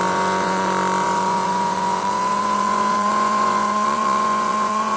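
ECHO 332 chainsaw's 33 cc two-stroke engine revved up and held steadily at high revs under the throttle, its pitch holding nearly level with a slight rise.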